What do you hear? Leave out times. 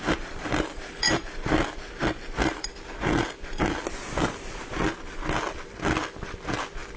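Crushed matcha ice being chewed close to the microphone: a steady run of rapid, crisp crunches.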